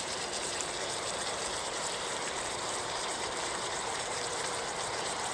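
Steak sizzling steadily in a frying pan on a gas stove.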